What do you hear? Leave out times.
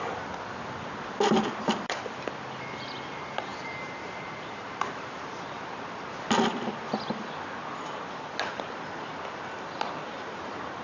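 Scattered sharp pops and knocks of softballs smacking into leather gloves and off the infield dirt.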